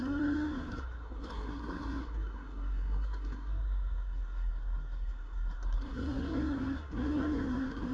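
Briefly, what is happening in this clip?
Dirt bike engine revving up and down with the throttle over rough trail.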